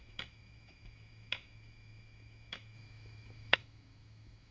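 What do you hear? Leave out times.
Weight-driven wooden escapement ticking.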